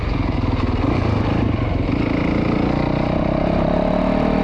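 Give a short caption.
Dirt bike engine running hard under the rider on a dirt trail, its revs rising and falling as he rides and shifts.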